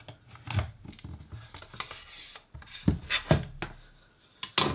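Hard plastic monitor housing and a small screwdriver being handled on a silicone work mat: a few sharp knocks and clicks as the case is turned over and set down, with rubbing and scraping between. The loudest knocks come about three seconds in and again near the end.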